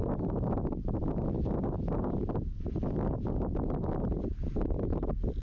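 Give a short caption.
Wind buffeting the microphone: a loud, steady low rumble with brief dips.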